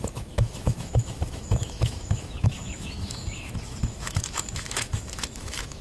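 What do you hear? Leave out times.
Hands pressing and patting pizza dough out across a parchment-lined metal baking pan.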